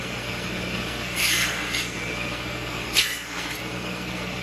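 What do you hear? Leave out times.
Balfour Samurai 700 buzz saw running with a steady hum, its circular blade biting through firewood sticks in about nine short cuts to make smoker chunks. The tractor powering it runs underneath.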